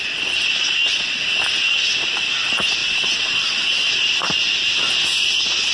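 A steady, high-pitched chorus of insects that the narrator calls 'locust kind of insects', buzzing without a break. A few faint clicks come through it.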